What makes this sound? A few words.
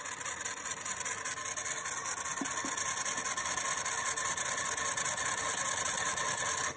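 lathe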